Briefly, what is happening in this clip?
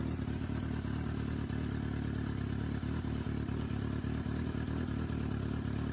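Turbocharged 2008 Suzuki GSX-R1000 inline-four engine idling steadily at about 1,300 rpm just after starting. It is still cold and in the ECU's warm-up phase, running on a standalone MaxxECU tuned for E85.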